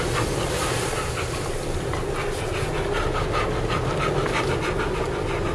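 A dog panting in quick, even breaths inside a truck cab.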